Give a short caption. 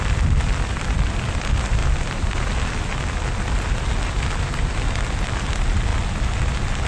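A stream swollen into a flood by a heavy downpour, its fast water rushing in a steady noisy wash with a deep rumble underneath.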